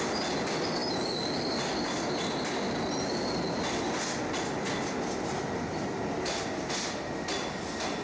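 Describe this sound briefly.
NYC subway trains.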